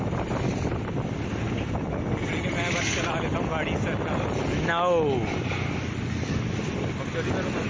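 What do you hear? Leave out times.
Wind rushing over the microphone of a moving Honda scooter at about 40 km/h, with engine and road noise underneath.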